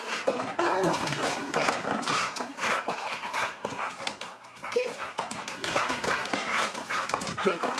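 Pit bull making continuous excited play noises, with a few short whines.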